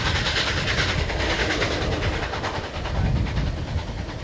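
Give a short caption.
Steam-hauled passenger train running at speed, heard from an open car: a steady rumble and clatter of wheels on the rails mixed with wind noise.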